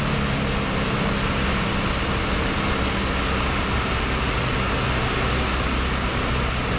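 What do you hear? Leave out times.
Cessna 152's four-cylinder Lycoming engine and propeller running steadily in flight, heard inside the cabin.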